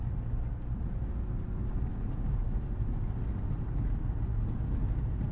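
Steady in-cab drone of a Ram 1500's 3.0-litre EcoDiesel V6 pulling in fourth gear at highway speed, mixed with road noise.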